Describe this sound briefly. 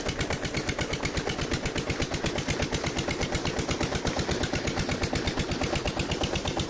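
Tubewell pump engine running steadily with a fast, even knocking beat, and water gushing from its outlet pipe.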